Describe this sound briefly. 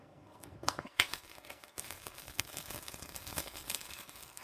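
Plastic packaging bags crinkling and rustling as they are handled.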